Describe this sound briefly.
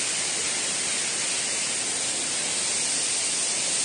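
Steady, even rushing of a 50 m two-tier waterfall falling onto rock.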